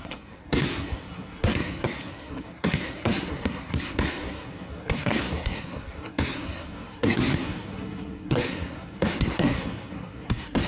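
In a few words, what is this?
fireworks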